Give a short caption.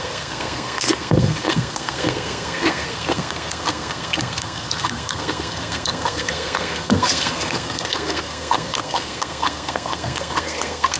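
Eating at a table: irregular clinks and taps of stainless steel spoons, chopsticks and a ladle against metal bowls and a pan, with slurping and chewing of stew.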